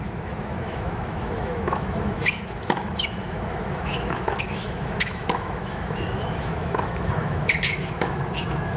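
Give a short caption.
Tennis ball being struck by racquets and bouncing on a hard court during a rally.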